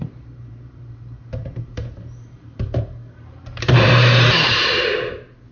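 NutriBullet blender whirring for about a second and a half as it blends fresh green seasoning of herbs, peppers and onions. Before it starts, the plastic cup knocks and clicks a few times as it is set and pressed onto the motor base.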